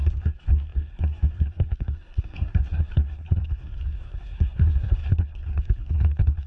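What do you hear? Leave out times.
Mountain bike descending a rough gravel and dirt trail at speed: tyres crunching over stones and the bike rattling over bumps in a constant stream of knocks, with heavy wind rumble on the microphone.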